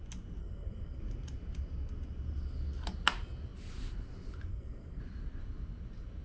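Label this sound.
air rifle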